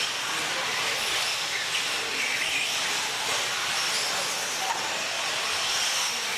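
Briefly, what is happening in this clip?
Radio-controlled 4x4 short-course race trucks running laps on an indoor dirt track: a steady hiss of motors and tyres on the dirt, with a high whine that comes and goes as trucks pass.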